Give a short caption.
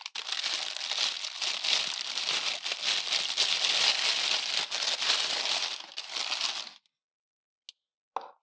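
Plastic packaging being handled while a camera is unboxed: scattered rustles and clicks.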